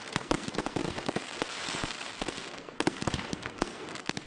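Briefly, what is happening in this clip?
Professional fireworks display: aerial shells bursting in quick succession, a dense, unbroken run of bangs and pops.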